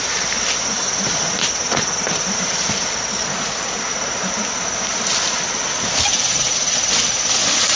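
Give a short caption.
A steady, high-pitched insect trill, faint outdoor ambience.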